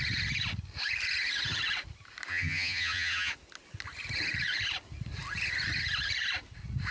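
Spinning reel, a Nautilus 3000 feeder, being cranked to bring in a hooked fish against a bent rod. It turns in runs of about a second and a half with short breaks between, a whirring rasp with handling rumble under each turn.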